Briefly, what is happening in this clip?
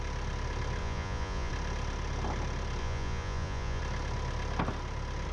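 TYM 574 tractor's diesel engine running steadily, with a few sharp knocks of sawn lumber boards being handled.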